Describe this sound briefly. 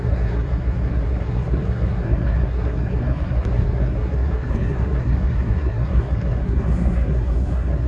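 Vintage tractor engine idling steadily close by, with an even low, fast throb.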